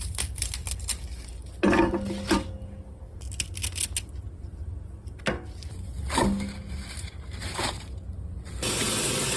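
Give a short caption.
Young radish greens rustling and their stems snapping as they are picked over by hand in a stainless steel sink, with two sharper knocks.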